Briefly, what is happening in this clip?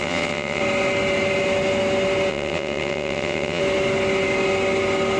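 Rice husk grinding machine running steadily under load: a loud, even machine hum with a constant whine that does not change.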